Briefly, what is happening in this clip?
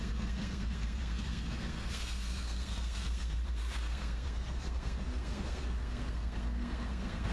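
CSX freight train passing close by, the cars rumbling and clattering over the rails.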